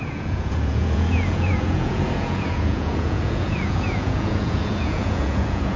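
City street traffic: a low engine rumble from a city bus and cars passing through an intersection, over which a Japanese pedestrian crossing signal chirps repeatedly in quick pairs of short falling chirps.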